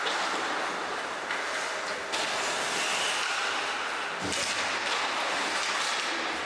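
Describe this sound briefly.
Ice hockey play in an indoor rink: skates scraping the ice over a steady, echoing arena noise, with a few sharp knocks from sticks, puck or boards.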